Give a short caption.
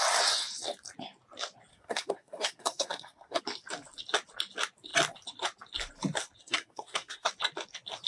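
Close-miked chewing and lip smacking of a mouthful of white rice and spicy shredded mango salad: a fast, continuous run of wet mouth clicks.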